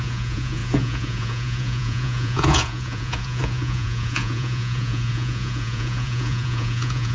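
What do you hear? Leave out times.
Scattered clicks and taps of needle-nose pliers and hard plastic as the tabs on a Kawasaki KRX fuel pump module's filter foot are squeezed.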